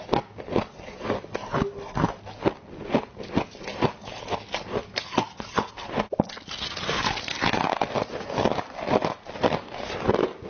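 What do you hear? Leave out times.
Close-miked chewing of crunchy deep-freezer frost: rapid, dense crackling crunches.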